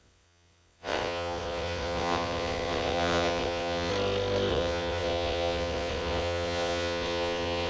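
Electric straight-knife cloth-cutting machine running steadily, its motor giving a constant hum with a noisy mechanical whirr, coming in abruptly about half a second in after near silence.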